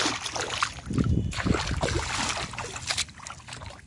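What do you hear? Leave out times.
Feet splashing and sloshing through shallow muddy pond water as a person wades.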